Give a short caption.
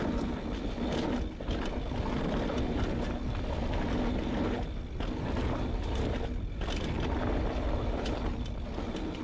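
Mountain bike descending a dirt trail: tyres rumbling over the ground and the bike clattering with frequent sharp knocks, over a steady low rush of wind on the microphone.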